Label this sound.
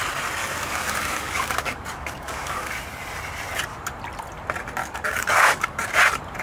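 scraper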